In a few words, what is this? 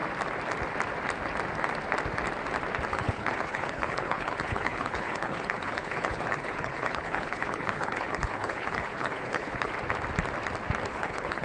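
audience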